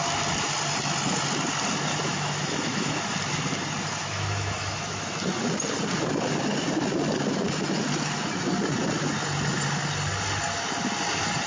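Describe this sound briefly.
Kubota L4018 compact tractor's diesel engine running steadily under load while its rear rotary tiller works dry field soil and stubble.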